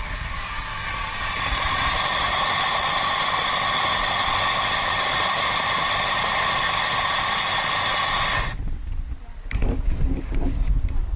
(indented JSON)
{
  "title": "Low Ml, Langwathby, Penrith, UK - Saddleback's Coffee Van Preparing a Coffee",
  "date": "2021-11-09 14:04:00",
  "description": "Making a coffee at Saddleback's Coffee Van. The clanging of metal cups, milk being steamed and the coffee machine.",
  "latitude": "54.70",
  "longitude": "-2.67",
  "altitude": "100",
  "timezone": "Europe/London"
}